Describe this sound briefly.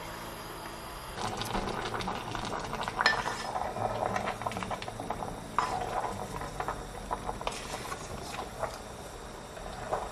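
Halved tomatoes and rock salt being stirred with a spoon in a large stainless steel pot.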